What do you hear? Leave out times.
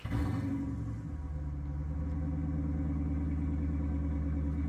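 2014 Dodge Challenger R/T's 5.7-litre Hemi V8 starting with its mufflers deleted.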